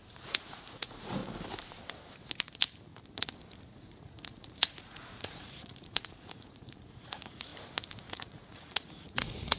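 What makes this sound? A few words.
campfire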